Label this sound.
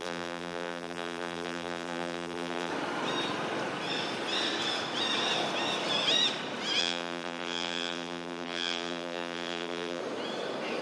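animal calls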